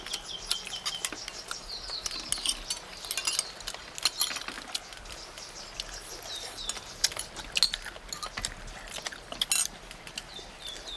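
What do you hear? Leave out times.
A metal spoon clinking and scraping against a stone bowl and a ceramic plate, in many short, sharp clicks.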